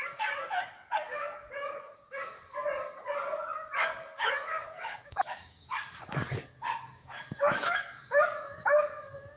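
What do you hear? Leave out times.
A pack of American foxhounds baying and yelping in many overlapping cries, the hounds giving tongue as they run a paca's trail.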